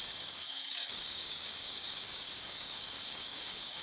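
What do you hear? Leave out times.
Angle grinder with an abrasive disc grinding a small round metal part: a steady, loud, high-pitched hiss with a faint whine.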